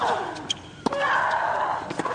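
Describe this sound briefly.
Tennis match sound on a hard court: a tennis ball bouncing and struck by rackets, heard as short sharp knocks, with voices between them.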